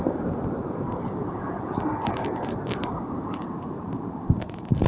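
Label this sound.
road traffic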